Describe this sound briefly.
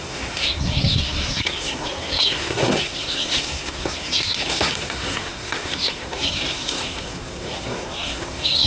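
Birds chirping and chickens clucking throughout, with occasional sharp knocks of wooden poles being handled.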